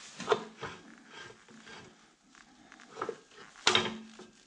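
Sparse metal clinks and knocks of a wrench against the clutch pressure plate and its bolts as the clutch is bolted onto the flywheel, the sharpest knock about four seconds in.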